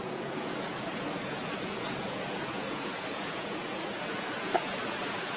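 Steady, even outdoor hiss of background noise, with one short sharp click about four and a half seconds in.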